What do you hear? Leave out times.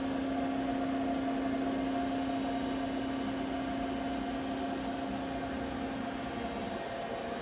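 Steady hum of a powered-up Doosan Lynx 220LM CNC turn-mill center idling: a constant low tone over an even hiss.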